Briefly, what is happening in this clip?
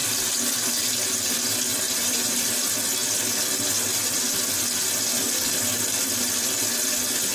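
Kitchen sink tap running, a steady, unbroken stream of water splashing into the sink basin.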